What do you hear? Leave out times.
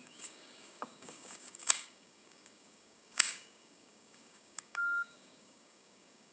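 A Nokia 2220 slide phone being handled and its keys pressed: a scatter of small clicks from the keys and casing.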